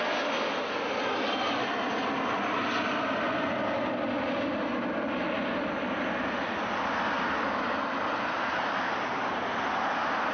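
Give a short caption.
Twin jet engines of a British Airways Airbus A320-family airliner at takeoff power as it lifts off and climbs away.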